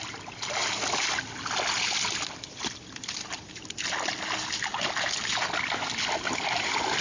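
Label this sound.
water splashing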